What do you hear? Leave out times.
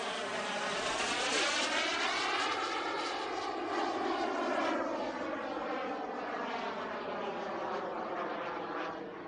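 Turbine engine of a large radio-controlled scale model jet (Mirage 2000C) in flight, with a steady jet whine and rush.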